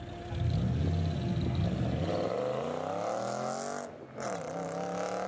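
Audi S5 coupe accelerating hard away with a loud exhaust. The engine note climbs steadily, breaks for a gear change about four seconds in, then climbs again. The exhaust is one its owner suspects of leaking.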